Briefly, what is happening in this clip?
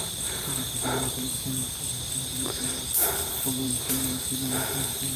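Crickets and other night insects trilling steadily and faintly, under a faint regular low pulsing.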